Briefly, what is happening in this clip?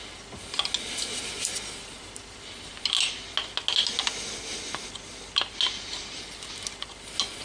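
Bursts of sharp metallic clicks from a ratchet ring spanner working a nut on the cast body of an old air blow gun during disassembly, with small metal knocks as the part and tools are handled. The clicks come in irregular runs with short pauses between them.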